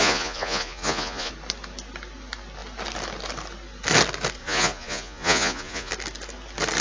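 Plastic crisp multipack bag crinkling in irregular bursts as it is turned over in the hands.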